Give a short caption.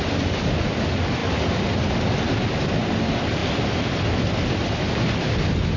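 Wind buffeting the microphone: a steady rushing noise with a rough low rumble and no distinct mechanical tones.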